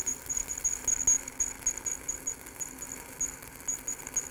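Stick welding arc on a 7018 electrode, crackling and sizzling unevenly with frequent sharp pops, as a weave fill pass is run up a vertical steel plate.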